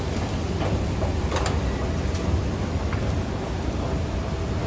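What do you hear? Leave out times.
Metro escalator running, a steady low rumble with a few light clicks.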